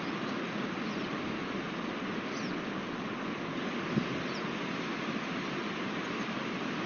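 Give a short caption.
Wind rushing steadily through conifer trees.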